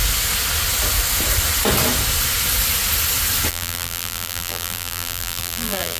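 Diced tomatoes and hamburger sizzling on a hot Blackstone flat-top griddle: a steady frying hiss, with one sharp clack about one and a half seconds in.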